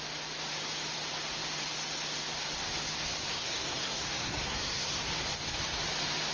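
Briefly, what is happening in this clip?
Heavy farm machinery running steadily in the field: a constant engine hum under a loud rushing noise.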